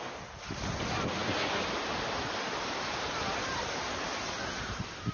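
Small waves breaking and washing up a sandy beach: an even hiss of surf that swells about half a second in, holds, and fades near the end, with some wind on the microphone.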